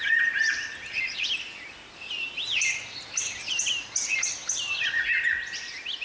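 Layered ambience of many songbirds chirping and singing at once, with quick high chirps and trills overlapping: a bright, cheerful summer-forest bird bed.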